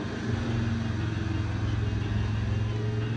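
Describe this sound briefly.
Radio-controlled 1/10-scale Land Rover Defender 110 crawling through soft sand: a steady low drone, with a faint high whine that rises and falls as the throttle changes.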